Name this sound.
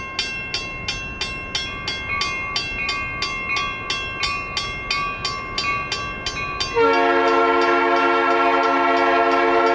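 train horn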